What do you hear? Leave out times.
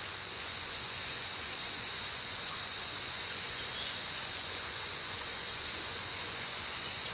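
Steady high-pitched chorus of insects trilling.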